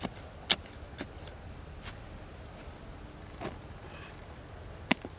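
Digging in loose, dry soil around an elephant foot yam tuber: a few irregular sharp knocks and scrapes of the digging blade against earth and clods, the loudest about half a second in and again near the end, over a steady high hiss.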